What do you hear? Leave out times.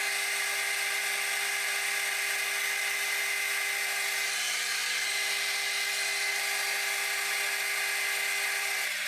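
Metal lathe parting off a turned metal part with a parting tool: a loud, steady cutting noise made of several held tones over the motor's hum.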